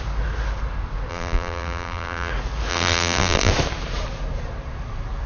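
A golf iron swing: a whoosh of the clubhead that swells for under a second and ends in a single sharp click as the forged-faced Cobra King Forged Tec iron strikes the ball, about three and a half seconds in.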